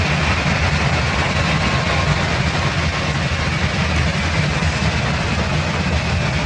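Large stadium crowd making a steady, dense din of many voices with no clear tune, played back pitched down.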